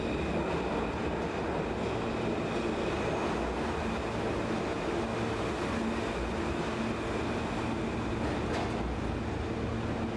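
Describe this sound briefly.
R160A subway train pulling out of the station and running past the platform.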